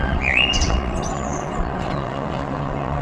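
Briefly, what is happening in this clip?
Songbirds singing.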